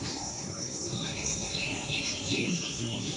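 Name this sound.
chirping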